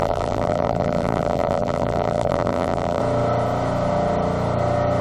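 Steady mechanical hum with several held tones, unchanging throughout.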